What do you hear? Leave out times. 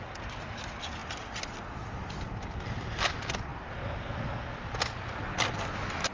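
Toy foam-dart blasters firing.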